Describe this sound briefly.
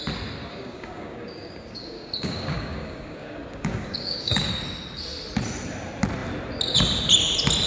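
Basketball game in a large sports hall: the ball bouncing on the court, short high squeaks of sneakers on the floor, and players' voices calling out.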